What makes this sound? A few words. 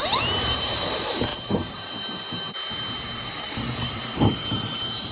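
cordless drill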